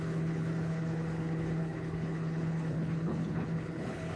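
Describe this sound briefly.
Steady drone of a fishing trawler's engine and deck hydraulics, several steady tones held throughout, while the net is hauled aboard. Scattered knocks and rattles.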